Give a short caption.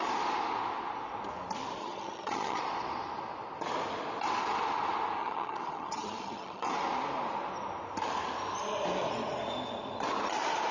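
Frontenis rally.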